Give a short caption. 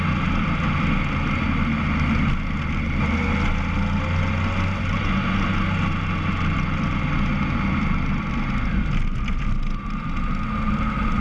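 Motorcycle engine running at speed with wind noise over the microphone.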